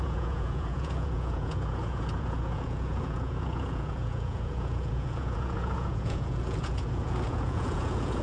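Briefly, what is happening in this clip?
Engine and propeller of a single-engine light plane running steadily, heard inside the cabin as the plane rolls along a runway.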